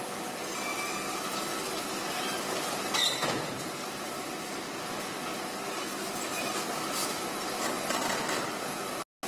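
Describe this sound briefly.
Long-reach demolition excavator working on a concrete multistorey car park: steady engine and hydraulic noise with scattered cracks and thuds as concrete is broken away and falls.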